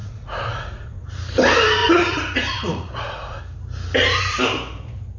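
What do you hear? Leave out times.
A man coughing hard several times into a napkin, with rough breaths between, from the burn of a very hot chili sauce.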